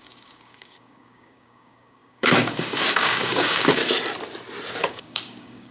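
Keys and metal key rings clinking briefly as keychains are clipped on. After a short silence comes the loudest part: a cardboard mailer box is opened, with a sudden crackle of cardboard and paper rustling for about three seconds that dies away near the end.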